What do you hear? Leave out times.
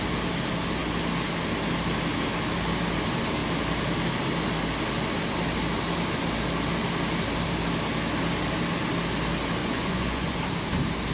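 Steady hum and hiss of machinery running in a sock knitting factory, holding level without a break.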